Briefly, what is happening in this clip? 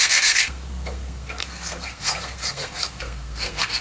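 Sandpaper rolled into a tube, rubbed by hand over a carved Manchurian walnut figurine in fast, short strokes. The rubbing comes in several runs with brief pauses.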